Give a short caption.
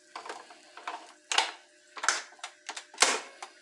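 Irregular sharp plastic clicks and knocks, about a dozen, as the parts of a capsule espresso machine are handled and fitted, over a faint steady hum.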